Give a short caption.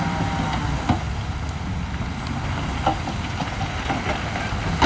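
Heavy diesel earthmoving machinery running with a steady low rumble.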